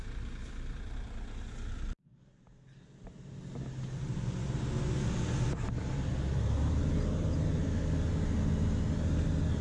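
John Deere 4240 tractor's diesel engine running steadily. About two seconds in it cuts out abruptly, then comes back heard from inside the cab, growing louder over several seconds and holding steady.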